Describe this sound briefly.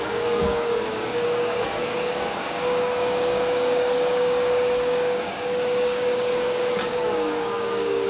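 Bagless upright vacuum cleaner running with its hose wand in use: a steady motor whine over a rush of air.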